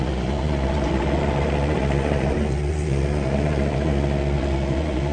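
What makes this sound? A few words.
excavator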